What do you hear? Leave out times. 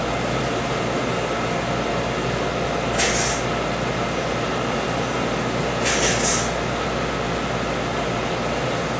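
Nanospider needle-free electrospinning machine running.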